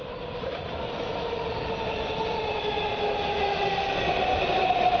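Washington Metro subway train pulling into the station, growing steadily louder as it nears. It has a whine of several tones over the running noise, and the strongest tones slowly fall in pitch as the train slows.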